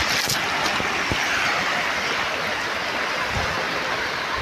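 Steady rushing wash of sea surf on a rocky shore, with a couple of faint clicks in the first second or so.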